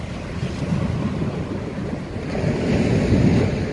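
Sea waves washing against a rocky shore, with wind on the microphone; the wash swells to its loudest about two and a half seconds in.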